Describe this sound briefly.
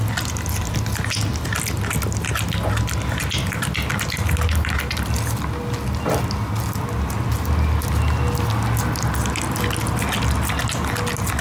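Border collie gnawing and chewing a raw meaty bone: irregular crunches and clicks of teeth on bone and meat.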